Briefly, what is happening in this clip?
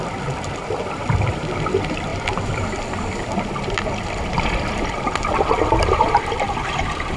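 Underwater ambience picked up through a camera's waterproof housing: a steady watery hiss with a faint steady hum and a few dull knocks and clicks.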